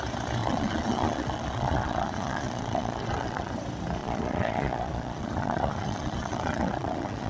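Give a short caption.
A Cessna 172N Skyhawk's four-cylinder piston engine running faintly and steadily at idle as the plane taxis.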